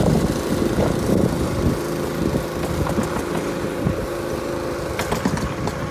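An air compressor's engine running steadily, with a few scattered light knocks.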